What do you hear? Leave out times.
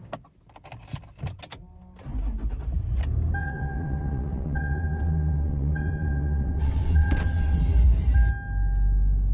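Clicks and key rattles in a car cabin.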